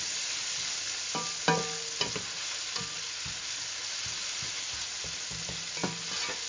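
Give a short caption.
Sliced onions and garlic sizzling steadily as they fry in a nonstick pan, with scattered scrapes and taps of a plastic spatula stirring them against the pan.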